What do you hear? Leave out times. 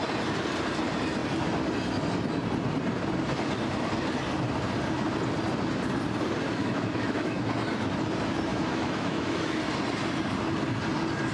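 Double-stack intermodal container train rolling past at speed: a steady loud rumble and clatter of the well cars' wheels on the rails.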